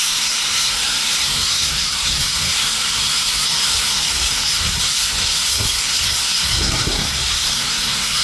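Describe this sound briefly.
Electric angle grinder running steadily with a constant high whine, as a die-cast metal toy car body is held against its spinning abrasive disc to strip it to bare metal. There are a few short low bumps along the way.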